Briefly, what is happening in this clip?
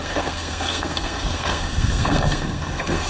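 Bicycle going through tall dry grass: stalks swishing and brushing against the bike and its camera, with irregular clicks and knocks from the bike over a steady low rumble.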